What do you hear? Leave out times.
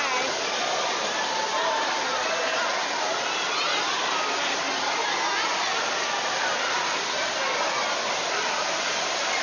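Steady rush of moving and splashing pool water under a constant babble of many voices.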